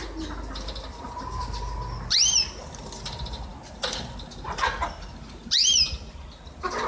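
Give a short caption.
Caged zebra finches calling.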